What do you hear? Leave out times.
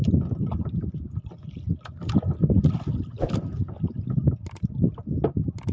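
Water sloshing and splashing around a small fishing boat.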